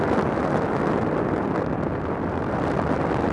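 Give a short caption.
Open-cockpit microlight aircraft in flight: steady engine and propeller drone under heavy wind rush on the microphone.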